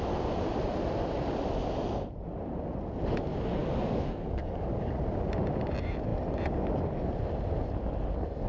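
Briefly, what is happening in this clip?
Wind rushing over the camera's microphone during descent under an open parachute canopy: a loud, steady buffeting rush that briefly drops away several times.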